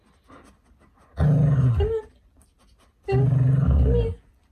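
Alaskan Malamute giving two drawn-out growling grumbles, about two seconds apart, each ending in a short higher note.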